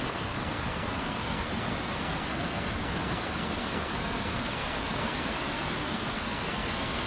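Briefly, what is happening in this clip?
Mountain stream cascading over boulders: a steady rush of white water, close by.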